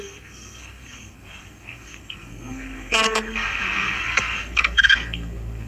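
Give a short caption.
A woman's voice in short, broken phrases.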